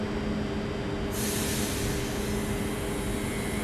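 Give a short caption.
Electric suburban train at a platform, humming steadily.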